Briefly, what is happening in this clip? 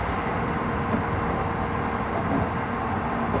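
Running sound of a Keisei 3000 series electric train heard from inside the car: steady rolling noise of wheels on rail.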